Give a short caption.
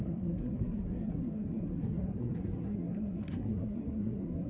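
Inside the cabin of an Airbus A319 rolling out on the runway after landing: a steady, deep rumble of the CFM56 engines and the wheels on the runway.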